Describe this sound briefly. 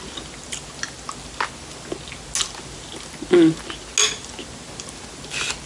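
A person chewing a mouthful of cheesy grits.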